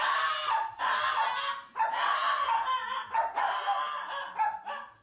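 A dog barking and yipping almost without pause, in long strings broken by short gaps.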